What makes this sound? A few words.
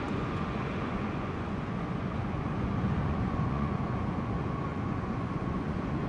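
traffic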